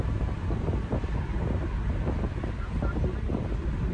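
Steady road and wind noise of a car driving at speed, heard inside the cabin, with a heavy low rumble.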